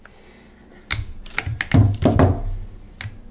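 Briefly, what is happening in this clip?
Clicks and knocks of a cordless drill and metal carburetor parts being handled and set down.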